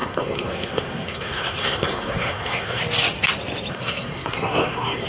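Plastic weaving wire clicking and rustling in the hands as loose ends are tucked through the knots of a woven wire basket, with scattered light ticks and one sharper click about three and a half seconds in.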